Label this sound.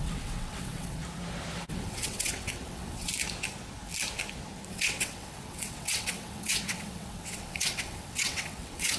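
scissors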